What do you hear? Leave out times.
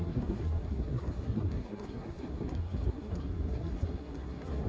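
Inside a truck cab while driving: the truck's engine and road noise make a steady low rumble.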